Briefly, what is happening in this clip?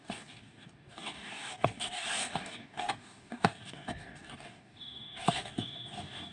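Hands kneading stiff spinach-and-wheat-flour dough, made without added water, in a stainless steel bowl.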